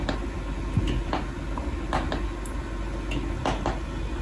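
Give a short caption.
Plastic buttons on a TV remote control clicking as they are pressed, sometimes singly and sometimes in quick runs of presses, while the TV menus are stepped through.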